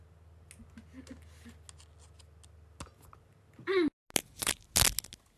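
Microphone handling noise as a wired earphone cable is handled: about a second of loud rustling and scraping, right after the audio cuts out briefly. Before it, a few soft vocal sounds over a low steady hum that stops at the cut-out.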